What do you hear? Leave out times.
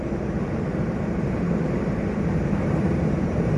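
Diesel-hauled passenger train crossing a railway bridge.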